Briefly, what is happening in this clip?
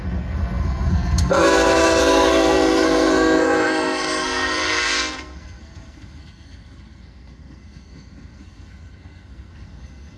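Diesel freight locomotive's multi-chime air horn sounding four blasts, long, long, short, long: the standard grade-crossing warning.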